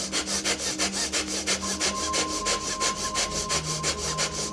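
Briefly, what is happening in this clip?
Rapid rhythmic breathing through the nose, breath of fire.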